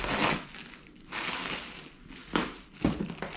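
Packaging crinkling and rustling in several irregular bursts as a box is unpacked.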